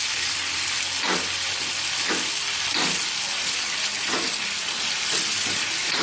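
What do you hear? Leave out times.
Tomato-chili sauce bubbling and sizzling in a nonstick frying pan, coming up to a full boil.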